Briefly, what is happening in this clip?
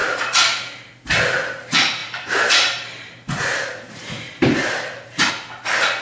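A woman breathing hard in a quick, regular rhythm while rowing, with knocks of PowerBlock adjustable dumbbells set down on the floor mat.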